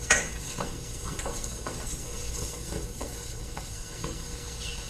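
A utensil stirring and scraping in a skillet on the stove: a sharp clack about a third of a second in, then a string of lighter clicks and scrapes, over a low sizzle of food frying.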